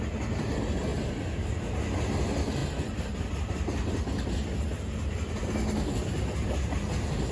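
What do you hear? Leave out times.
Freight train cars, centerbeam lumber flatcars and boxcars, rolling past close by.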